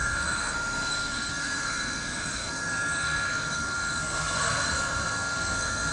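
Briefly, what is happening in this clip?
Baldwin 0-6-0 steam locomotive standing with steam up: a steady hiss and low rumble with a constant high-pitched whine throughout.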